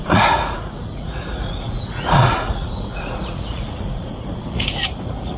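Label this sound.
breathing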